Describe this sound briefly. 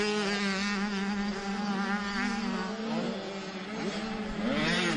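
Several motocross bikes running, their engines revving up and down with the sound swelling and fading several times, over one steady engine note.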